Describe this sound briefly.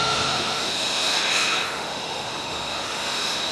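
F-35B's Pratt & Whitney F135 jet engine running at low power on the ground, a high-pitched whine with rushing exhaust noise.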